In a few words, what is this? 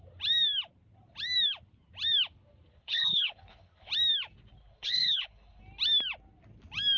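kitten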